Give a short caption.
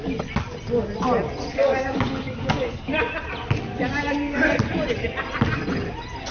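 A basketball being dribbled on a hard court.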